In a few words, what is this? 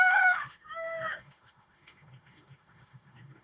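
cat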